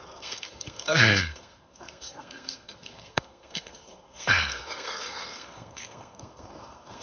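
A man whooping twice during a ride on a tree swing, each whoop a short yell that falls in pitch, about half a second in and again just before four and a half seconds in. A single sharp click comes between them.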